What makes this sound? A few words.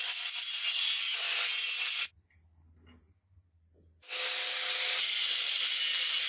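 grinder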